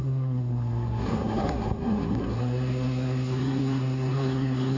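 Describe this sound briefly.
Race car engine heard from inside the cockpit while lapping a short oval. It is held at high revs and creeps up in pitch along the straights.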